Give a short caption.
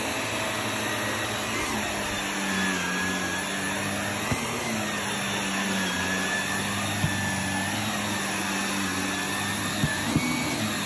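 Shark NV380 Navigator corded upright vacuum running on carpet.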